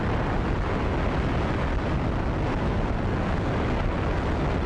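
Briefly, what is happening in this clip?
J-2X liquid-hydrogen/liquid-oxygen rocket engine firing steadily on a test stand during a full-duration test: a loud, even rushing noise, heaviest in the low end, that holds without change.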